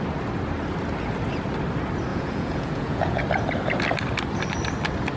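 Mute swans giving a quick run of short, soft calls over steady background noise, starting a little past halfway. A couple of sharp clicks come during the calls.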